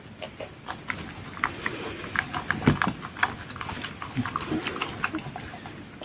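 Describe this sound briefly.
An American Staffordshire terrier and a cat eating chunky wet food together from one metal bowl: faint, irregular chewing and smacking clicks.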